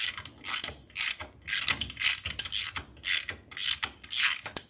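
Hand socket ratchet clicking in short bursts, about two a second, as the handle swings back and forth. The bolts of the outboard's plastic water pump housing are being run down snug.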